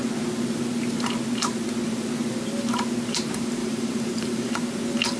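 Parker Vacumatic fountain pen's plunger filler being pumped with the nib in an ink bottle: three sharp clicks about every two seconds as the plunger is pressed, with fainter ticks between, over a steady low hum.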